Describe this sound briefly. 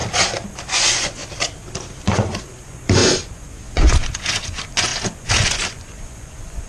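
Plastic and card retail packaging of bike parts being handled and laid out on a table: crinkling and rustling with short knocks as packs are set down.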